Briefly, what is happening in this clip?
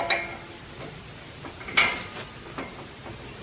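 Metal clanking and clinking.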